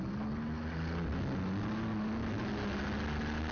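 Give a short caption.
Demolition derby van's engine revving up and easing off again and again, heard from inside the van's cab.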